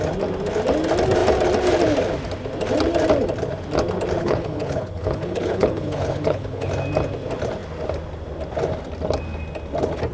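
Sewing machine stitching faintly in short, slow runs, its motor speed rising and falling every second or two, with light clicks from the needle. It is being slowed so that it stops right on an earlier stitch line.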